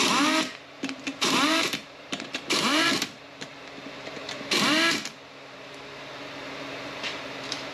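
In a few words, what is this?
air ratchet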